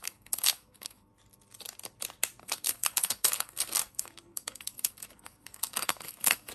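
Metallized anti-static bag crinkling and tearing as it is opened by hand: a few scattered crackles, then a dense run of crinkling from about one and a half seconds in.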